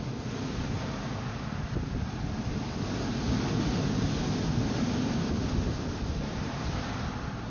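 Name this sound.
waves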